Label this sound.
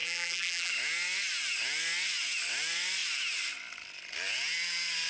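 chainsaw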